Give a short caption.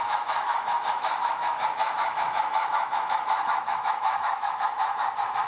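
Model train running on the layout: a Bachmann Spectrum 4-6-0 ten-wheeler steam locomotive with factory Tsunami sound pulling freight cars, giving a steady running noise with fast, even ticking.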